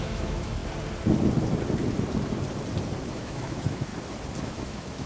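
Steady heavy rain, with a thunderclap about a second in that rumbles away over a second or two.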